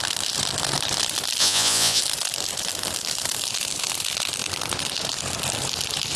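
Open fire crackling: a dense, continuous run of sharp snaps and pops with a hiss beneath, stopping abruptly at the end.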